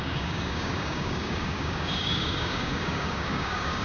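Royal Enfield motorcycle engine running steadily under way in slow traffic, a low rumble heard from the rider's seat, with a faint high tone briefly about two seconds in.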